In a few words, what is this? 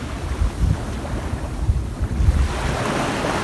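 ocean waves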